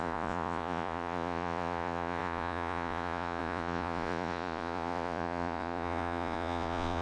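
Steady rolling noise of a Union Pacific intermodal freight train passing, with a low, even hum underneath.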